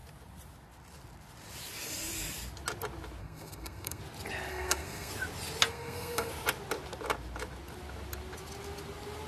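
Irregular sharp clicks and light clinks of hand tools and parts being handled during work on a snowblower, with a faint hum drifting slowly up and down in pitch underneath from about midway.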